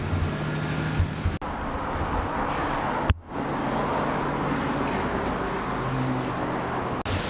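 Steady road traffic noise from passing cars, with some low rumbles of handling or footsteps early on, broken abruptly three times.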